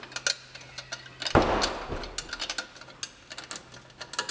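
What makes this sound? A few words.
spanner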